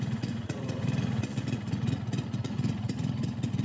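Two-stroke motorcycle engine idling steadily from a cold start, with a fast even pulse from its Boban C33 aftermarket exhaust, on a rich (wet) carburettor setting. The engine and exhaust note sound normal, neither muffled nor dry.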